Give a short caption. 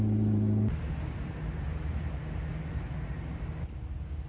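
Ferrari 488's twin-turbo V8 starting.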